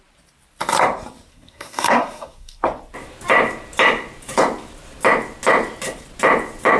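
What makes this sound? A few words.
knife chopping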